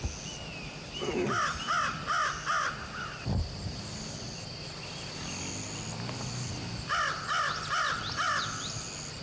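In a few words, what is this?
crow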